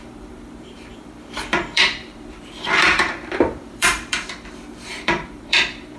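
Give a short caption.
Homemade light stick (a wooden dowel in PVC pipe with a metal eye hook) knocking and clicking against a wall light switch and its plate as it is worked onto the toggle. About a dozen sharp clicks and taps come irregularly.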